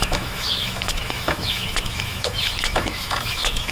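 Hand shock pump stroked to pressurise the electric unicycle's air shock, with sharp clicks about twice a second. Birds chirp behind it.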